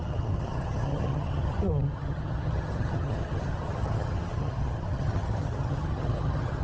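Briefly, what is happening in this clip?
Steady, loud wind and road rumble on the action camera while riding a motorcycle through traffic.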